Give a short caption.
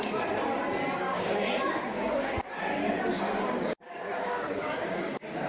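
Several people talking at once, overlapping chatter in a large hall.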